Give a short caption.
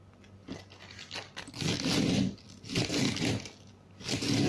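Crisp cabbage leaves being torn and broken apart by hand, crunching and crackling in irregular bursts with a few sharper snaps.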